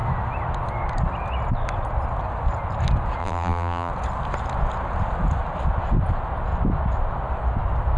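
Irregular low thumps and rumble over a steady outdoor noise haze, with a few faint high chirps about a second in.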